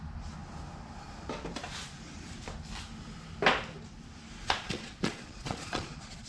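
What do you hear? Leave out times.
Scattered knocks and clicks as a motorcycle front wheel is shifted by hand and worked free of the fork.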